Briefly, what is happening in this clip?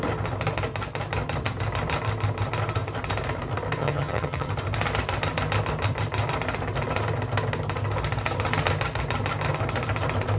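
Wooden spinning wheel running as yarn is spun.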